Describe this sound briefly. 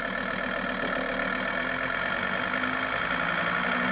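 Volkswagen T4 2.5 TDI five-cylinder diesel engine running under way, heard from under the van with road noise.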